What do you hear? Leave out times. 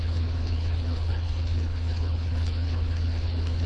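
Socata TB10 Tobago's four-cylinder Lycoming engine and propeller droning steadily in flight, heard inside the cabin as a deep, even hum.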